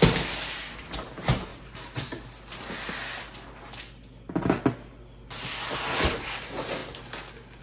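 Cardboard shipping box being handled on a wooden floor: a few knocks and thumps, the sharpest right at the start and a cluster about four and a half seconds in, with rustling between.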